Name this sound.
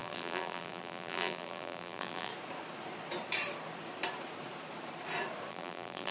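cutlery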